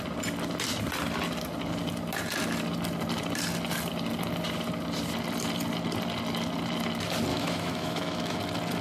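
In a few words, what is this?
frying pan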